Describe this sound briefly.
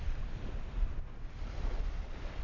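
Wind buffeting the microphone: a gusty, uneven low rumble with a hiss of air over it.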